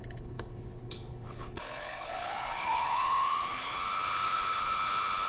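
A small motor whining, rising in pitch for about two seconds and then holding steady, while fuel streams from a clear tube into a glass beaker. Two faint clicks come before it starts.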